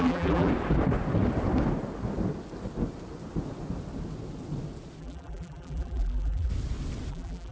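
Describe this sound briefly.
Thunderstorm.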